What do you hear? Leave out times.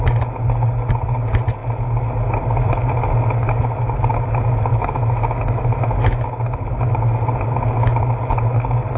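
Steady wind rush and road rumble picked up by a handlebar-mounted GoPro Hero 4 on a moving bicycle, with a few sharp clicks and knocks from bumps jolting the handlebars.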